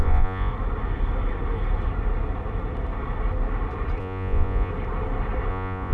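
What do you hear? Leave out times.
CB radio receiver on AM hissing with heavy band noise and static, with faint, unintelligible distant voices mixed in; the band is too noisy for a clear contact.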